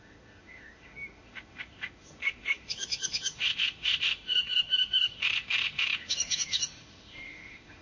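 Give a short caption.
Great reed warbler singing.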